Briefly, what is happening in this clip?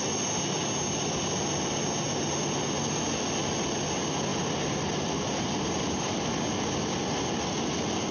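Boeing 737-800's CFM56-7B turbofan jet engines running at taxi idle.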